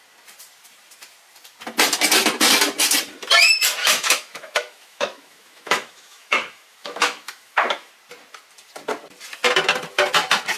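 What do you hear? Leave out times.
Metal snow chains clinking and rattling in irregular bursts as they are handled.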